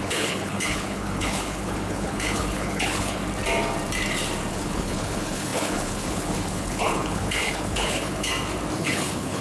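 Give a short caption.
Chopped shallots, chillies and pounded garlic and tempe sizzling in a hot steel wok, with a steel spatula repeatedly scraping and clacking against the pan as the spice base is stir-fried. A steady low hum runs underneath.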